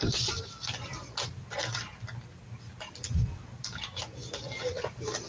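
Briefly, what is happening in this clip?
Gloved hands handling trading cards and their plastic.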